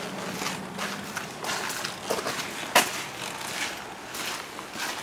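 Footsteps on wet gravel, irregular steps about two a second with one sharper crunch about two and a half seconds in.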